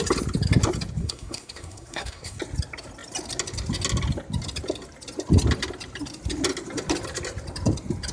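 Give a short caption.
Golf cart driving over grass, its motor running, with frequent rattles and knocks as it moves and low wind rumble on the microphone.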